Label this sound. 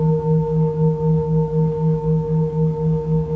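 singing bowl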